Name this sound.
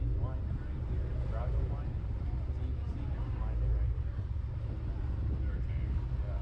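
boat engine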